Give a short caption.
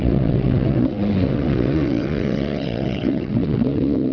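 1989 Honda CR500's single-cylinder two-stroke engine revving hard and falling off again and again as the bike is ridden around a motocross track.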